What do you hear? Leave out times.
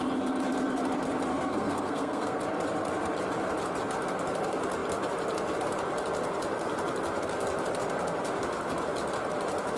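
O gauge model freight train's hopper cars rolling along three-rail track: a steady whirring clatter of wheels on the rails.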